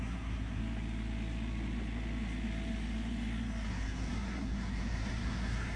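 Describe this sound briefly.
Sany SY35U mini excavator's diesel engine running steadily under load as the machine works along the dirt track, with an even hum and rattle throughout.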